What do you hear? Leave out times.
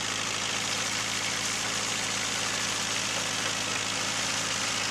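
Kubota compact tractor's diesel engine running steadily.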